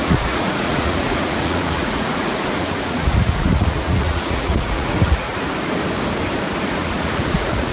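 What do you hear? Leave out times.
Hurricane wind blowing hard as a steady rushing hiss, with irregular gusts buffeting the microphone.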